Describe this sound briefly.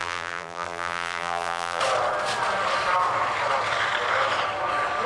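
Skis carving and scraping over rutted snow on a giant slalom course, a steady hiss, with distant spectators' voices and cheering underneath.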